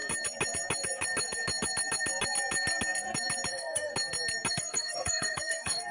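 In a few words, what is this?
bell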